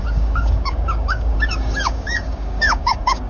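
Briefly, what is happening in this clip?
A litter of young black Labrador Retriever puppies whimpering and squeaking.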